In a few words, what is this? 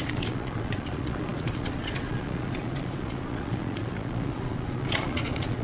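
wire handling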